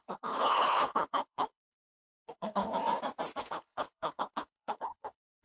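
Rhode Island Red hen clucking in a quick series of short calls, breaking off about one and a half seconds in and then starting again. The owner hears the hen as a little unhappy.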